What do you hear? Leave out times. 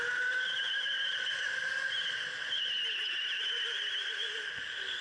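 Electric go-kart motor whining under the driver, its pitch rising and falling with speed as the kart accelerates down straights and slows for corners.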